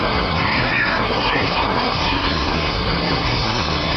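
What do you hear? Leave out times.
Scattered short bird chirps over a faint steady outdoor background, with light rustling of shrub branches as a beagle pushes and rubs through them.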